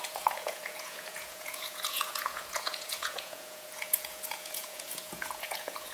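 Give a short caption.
English cocker spaniel chewing and licking strawberry and celery from a plate: scattered wet clicks, smacks and small crunches.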